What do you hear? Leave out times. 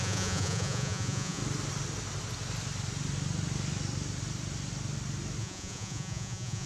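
Motor vehicle engine running with a steady low hum.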